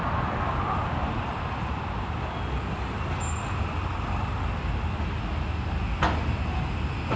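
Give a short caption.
City street ambience: a steady wash of traffic noise.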